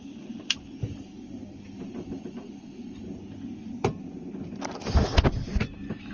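Handling noises from hands working the wiring at a diesel engine's starter solenoid: a few sharp clicks, then a louder burst of rustling and knocking about four and a half seconds in, over a faint steady low hum. The engine is not running.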